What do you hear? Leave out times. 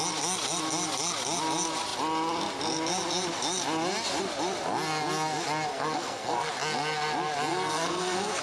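Two-stroke petrol engines of 1/5-scale RC cars racing. Their high-pitched buzz revs up and down again and again as the cars accelerate and back off, with overlapping rises and falls from more than one engine.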